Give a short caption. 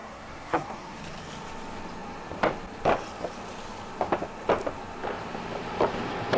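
Wooden ware boards loaded with unfired clay pot lids knocking against a metal-topped worktable as they are set down and shifted.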